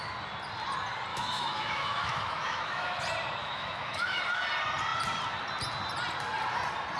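Volleyballs being struck and bouncing, several sharp slaps echoing in a large hall, over the constant chatter of players and spectators.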